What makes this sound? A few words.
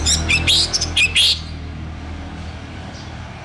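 thrush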